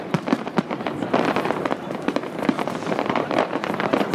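Aerial fireworks bursting overhead: rapid, irregular bangs and pops over continuous crackling.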